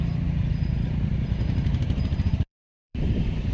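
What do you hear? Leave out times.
Outdoor ambience of steady road-traffic rumble.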